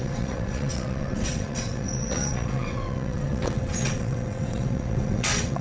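Passenger train coach running, heard from inside: a steady low rumble broken by irregular sharp clacks of the wheels over rail joints and points. The loudest clack comes about five seconds in.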